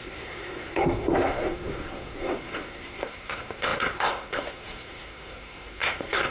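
Tarot cards being handled and laid down on a table: a scattered series of soft taps and rustles.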